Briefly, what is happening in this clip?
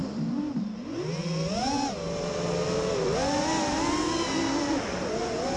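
Brushless motors and propellers of an FPV quadcopter whining close to the onboard camera, the pitch rising and falling with the throttle.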